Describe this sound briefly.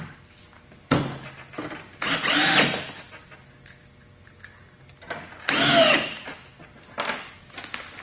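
Cordless drill driving metal screws into the steel end panel of a gas forge in several short bursts.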